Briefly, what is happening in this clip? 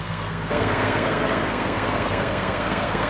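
Compact John Deere tractor engine running steadily while it carries a load on its front loader.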